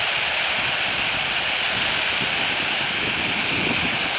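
Steady FM static hissing from a Baofeng BF-F8HP handheld radio's speaker on the ISS downlink frequency, 145.800 MHz, with no voice on the channel: the gap between the astronaut's transmissions, while the next question goes up on a separate uplink.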